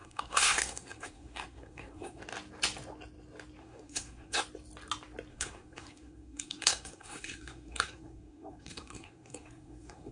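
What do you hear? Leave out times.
Close-up eating sounds of cooked blue swimming crab: irregular sharp cracks and crunches of the shell being bitten and broken apart by hand, with chewing and finger-sucking in between. A faint steady hum runs underneath.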